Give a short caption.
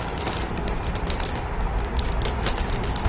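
Inner foil liner bag of a cereal box crinkling and clicking in irregular sharp crackles as it is handled and cut open.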